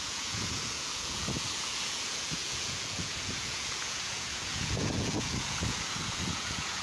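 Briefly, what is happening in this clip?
Fountain jets spraying and splashing into a basin, a steady rushing hiss, with irregular low rumbles of wind buffeting the phone's microphone.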